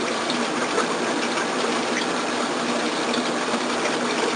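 Water circulating in a saltwater reef aquarium, a steady rush of moving water.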